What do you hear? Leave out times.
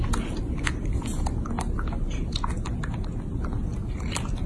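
Baby macaque biting into and chewing a fresh strawberry, with many small wet clicks and smacks at an uneven pace, over a steady low rumble.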